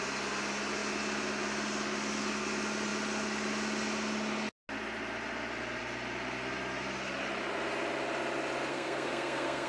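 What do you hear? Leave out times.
Hino FB truck's diesel engine running steadily on the move.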